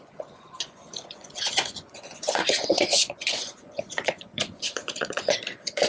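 Stiff cardstock photo postcards being handled: light taps and rustling as the stack is shuffled and set down against the paperboard box, with a louder stretch of scraping and shuffling about two and a half seconds in.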